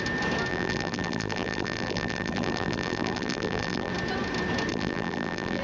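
Cabin noise of a JR West 115-series electric train running at speed: a steady rumble of wheels on rail and the running gear, with a steady high tone throughout.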